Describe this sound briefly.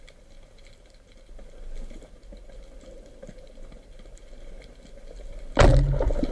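Underwater, a long quiet stretch with a few brief scuffling noises.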